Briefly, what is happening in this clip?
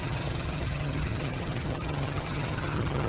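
Racing kart engine running flat out on track, loud and steady.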